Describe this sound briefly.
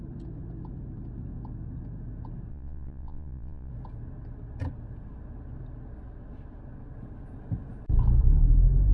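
Steady road and engine noise inside a moving car's cabin.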